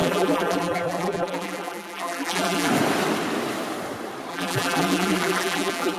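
Small waves washing up onto a sandy shore, each surge of foaming water coming in about every two seconds.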